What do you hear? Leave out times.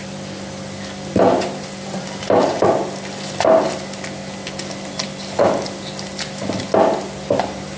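A metal spoon and a stone pestle clinking and knocking against a stone mortar (cobek) and a plate, while eggplant is mashed into chili sambal. The clinks and knocks come singly and unevenly, some sharp and bright, others duller, over a faint steady hum.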